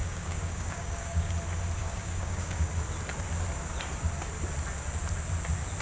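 A steady, high-pitched insect chorus over a steady low rumble, with scattered faint ticks.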